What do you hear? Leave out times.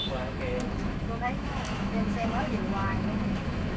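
A coach's engine heard from inside the passenger cabin.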